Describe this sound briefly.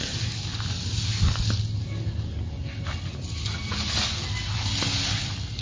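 Leafy cut branches rustling in soft, intermittent swishes as they are carried and tossed onto a brush pile, with a few faint knocks of wood.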